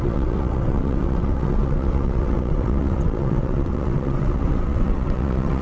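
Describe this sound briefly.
Car driving along a road, heard from inside the cabin.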